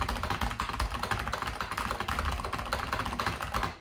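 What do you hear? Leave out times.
Magnavox VideoWriter keyboard with Alps SKCM Brown tactile switches being typed on.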